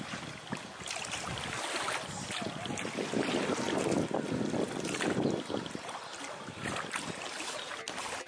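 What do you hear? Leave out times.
Pool water splashing and sloshing as a hippopotamus swims and pushes a large floating ball around, coming in several louder surges.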